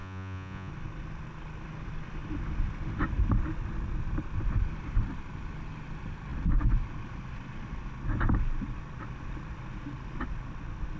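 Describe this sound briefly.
River water sloshing and lapping against a small inflatable boat as it is pushed through a shallow current by hand. Several irregular thumps and knocks stand out above the steady water noise.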